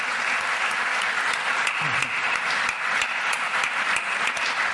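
Audience applauding, with one set of sharp claps standing out in an even beat of about three a second.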